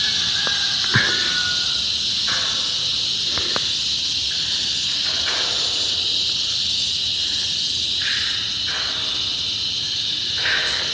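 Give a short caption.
Steady high-pitched drone of insects in the surrounding trees.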